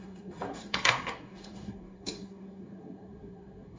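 Aluminium baking sheet knocking and clattering against the counter as it is picked up, a quick cluster of sharp metallic knocks about a second in and one softer knock a little after two seconds.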